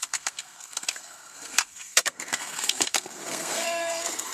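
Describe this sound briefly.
Skateboard wheels rolling on concrete, growing louder, with several sharp wooden clacks of the board popping and landing.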